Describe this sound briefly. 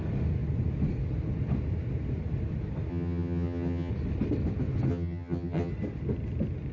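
Awam Express passenger train running along the track, heard from on board.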